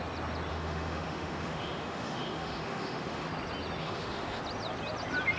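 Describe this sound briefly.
Outdoor ambience of faint steady hiss and an on-off low hum, with songbirds calling: a rising whistled note.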